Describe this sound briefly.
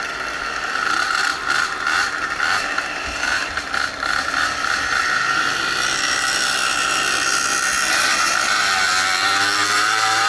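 Small two-stroke moped engines running under way, with a steady buzzing drone.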